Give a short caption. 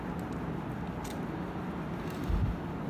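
Hands handling an action-camera screen protector and its packaging.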